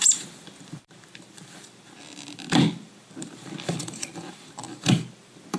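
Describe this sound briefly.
Plastic clicks, taps and scraping of a GoPro quick-release buckle mount being squeezed, slid out of and pushed back into its flat mount base. The sounds come irregularly.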